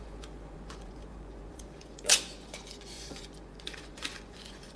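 Small clicks and taps of a coil tattoo machine and its needle being handled as the outline needle is taken off. One sharper click comes a little over two seconds in.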